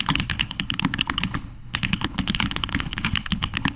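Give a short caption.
Fast, continuous typing on a Savage65 custom mechanical keyboard with a POM plate, lubed Dogikon linear switches and PBT keycaps. It is a dense stream of keystroke clacks with a few short pauses.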